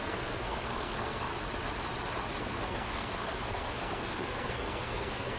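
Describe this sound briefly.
Steady rush of running water in a garden fish pond.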